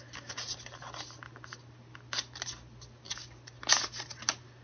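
Folded white paper wrapper being handled and pulled open by hand: irregular short crackles and rustles of paper, with a few sharper ones about two and a half, four and four and a half seconds in. A steady low hum runs underneath.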